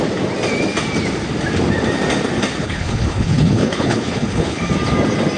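Steel wheels of a train's coaches rolling on the rails: a steady rumble with rail-joint clicks, and brief high wheel squeals now and then as the coaches round a curve.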